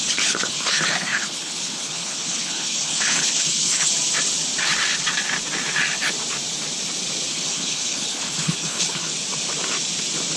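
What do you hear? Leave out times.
Intermittent crunching and scraping in several short clusters over a steady hiss.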